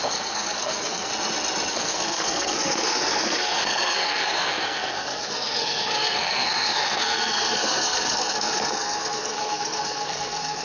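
Model railcar running on the track: a steady mechanical whirr and rattle of its motor and wheels, swelling twice as it passes, with a faint whine that falls in pitch.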